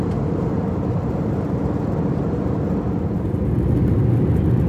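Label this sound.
vehicle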